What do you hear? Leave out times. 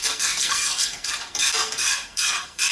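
A utensil stirring and scraping noodles in a pot on the stove, a run of rasping strokes.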